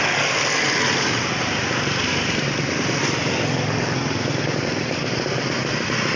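Motorcycle engine running while riding along a road, over steady road and wind noise; its rapid, even pulsing grows louder in the second half.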